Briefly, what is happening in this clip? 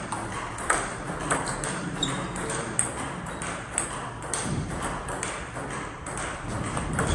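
Table tennis ball clicking sharply and irregularly off paddles and tables, a steady scatter of hard ticks.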